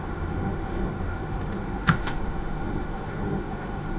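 A few faint computer keyboard and mouse clicks, the clearest a pair about two seconds in, as the space bar is pressed to start playback, over a faint steady hum.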